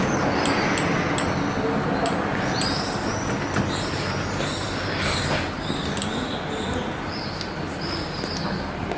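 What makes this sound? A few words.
clicks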